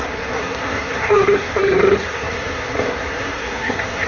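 Telephone ringing during an outgoing call: a double ring of two short pitched tones in quick succession, about one and a half seconds in.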